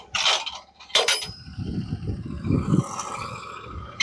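Metal clanks and clinks from a manual sawmill's log-handling gear as a log is set up for squaring. There are a few sharp ringing strikes in the first second and a half, and a rough low rumbling scrape through the middle.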